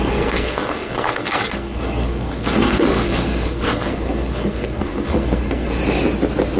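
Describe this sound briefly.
Kosher salt trickling from a cardboard box into a small bowl on a kitchen scale: a faint, irregular patter of grains with a few light clicks and rustles from the box.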